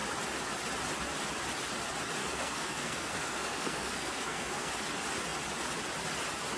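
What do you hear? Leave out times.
Mountain stream water rushing and splashing over boulders in small cascades: a steady, even rush of running water.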